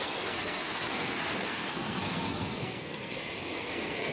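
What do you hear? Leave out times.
Caspian Sea waves washing against a rocky shore.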